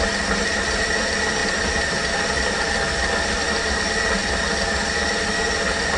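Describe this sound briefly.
Electric mixer creaming cake batter.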